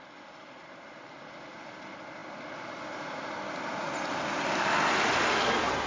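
Rushing road-vehicle noise that swells steadily louder for about five seconds, then cuts off suddenly near the end.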